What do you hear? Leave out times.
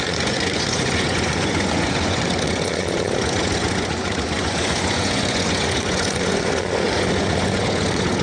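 A motorcycle engine running steadily under way, with wind rushing over the microphone.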